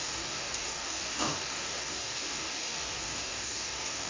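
Pork slices sizzling on a tabletop grill tray: a steady frying hiss, with a faint click just under a second in and a short louder sound about one and a half seconds in.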